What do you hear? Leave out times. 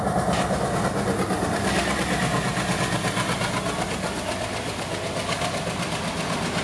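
ALCo diesel locomotive passing.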